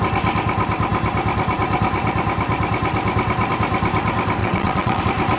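Motorcycle engine running steadily at low road speed, with a quick, even beat of several pulses a second.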